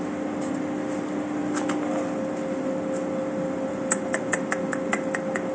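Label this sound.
machine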